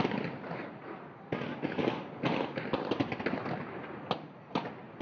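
Fireworks going off in a dense barrage of rapid crackles and bangs, opening with a loud burst and thinning to a few single sharp bangs near the end.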